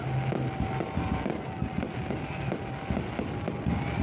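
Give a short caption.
Fireworks display: a dense, irregular barrage of sharp bangs from bursting aerial shells, going on without a break.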